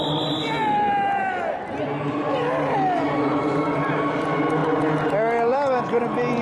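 Scoreboard buzzer sounding one steady high tone for about a second near the start, signalling the end of the wrestling match. Crowd noise and cheering follow, with voices shouting out in the second half.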